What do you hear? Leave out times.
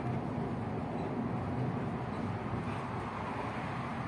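City bus in motion: a steady drone of engine and road noise.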